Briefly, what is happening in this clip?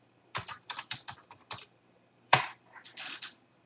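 Typing on a computer keyboard: a quick run of about seven keystrokes.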